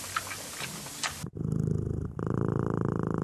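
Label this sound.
cat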